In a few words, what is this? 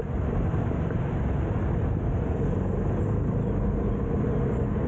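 motorcycle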